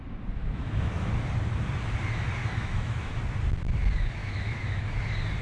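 Coupled E6-series Komachi and E5-series Hayabusa shinkansen running through the station without stopping: a loud, steady rushing rumble of wheels on rail and air, with a wavering high whine joining about two seconds in.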